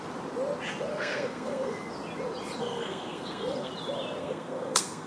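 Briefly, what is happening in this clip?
A bird calling: a long series of short, low notes, each rising and falling in pitch, over a steady background hiss.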